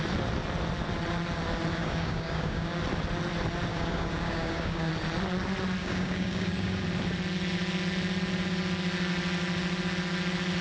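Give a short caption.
DJI F450 quadcopter's four brushless motors and propellers whining steadily in flight, heard close up from the camera on the drone.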